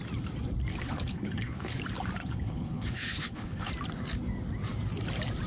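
Shallow water sloshing and splashing around a person's legs as they wade, with small irregular splashes and one brighter splash about two and a half seconds in.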